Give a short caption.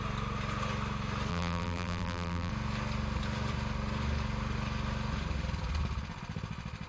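Small petrol engine of a Hulk 1 motor-cultivator running steadily under load while it pulls a plough through the soil.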